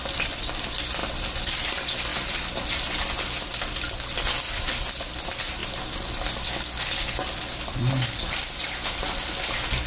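Chicken pieces frying in hot oil in a wok: a steady sizzle with constant small crackling pops.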